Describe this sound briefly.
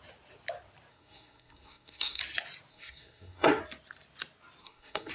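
Masking tape peeled off its roll in short rips and torn, with rustling and clicking as plastic paint markers are handled.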